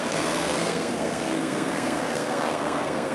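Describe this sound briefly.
A pack of racing motorcycles' engines revving and passing, many engine pitches rising and falling over one another.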